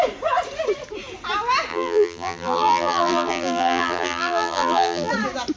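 Several women talking excitedly over one another, with laughter, in lively back-and-forth chatter.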